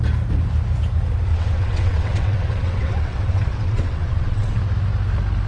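1985 Scania 112M 360's 11-litre straight-six diesel engine idling steadily, a low, even rumble.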